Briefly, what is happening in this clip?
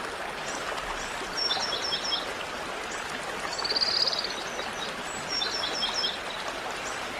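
Birdsong over a steady rushing background like running water.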